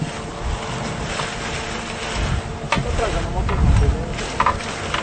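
Wind buffeting the microphone in gusts, with faint voices and a few sharp knocks, the loudest about halfway through.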